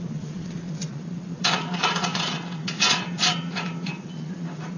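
Metal hand tools clinking and rattling as they are picked up and handled, a run of sharp metallic clinks about one and a half to three and a half seconds in, over a steady low hum.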